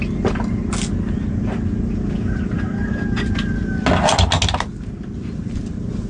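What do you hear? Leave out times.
Boat engine running steadily with a constant drone.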